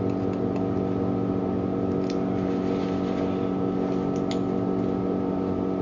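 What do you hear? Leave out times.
A steady background hum of several held tones, with a few faint crinkly clicks from a small microwave-shrunken foil chip bag being handled in the fingers.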